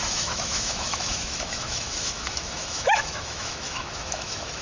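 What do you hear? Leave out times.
Dogs, including a golden retriever puppy, scuffling as they play-wrestle on grass.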